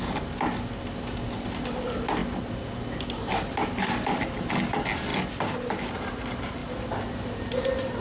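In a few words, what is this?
computer mouse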